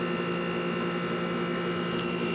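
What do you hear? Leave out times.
Steady electric hum from appliances running in the room, a constant drone made of several fixed tones.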